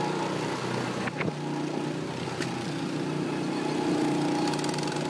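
Small go-kart engine running steadily at speed, heard from on board the moving kart.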